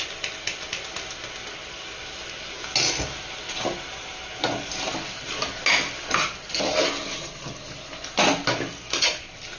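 Steel spoon stirring and scraping chicken and tomatoes in an aluminium pressure cooker, with several knocks of the spoon against the pot, the loudest about five and a half seconds in. Under it is a faint sizzle of the food frying in oil.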